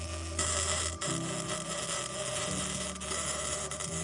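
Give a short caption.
Arc welding on steel tubing.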